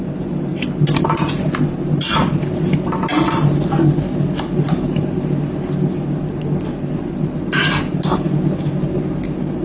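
Metal spoon scraping and clinking against a stainless-steel pot and pan as thick chickpea curry is scooped and ladled across. There are about five scattered clinks, most in the first few seconds, over a faint steady hum.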